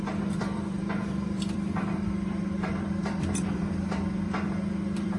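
A motor running steadily, giving a constant low hum, with irregular light clicks and ticks over it.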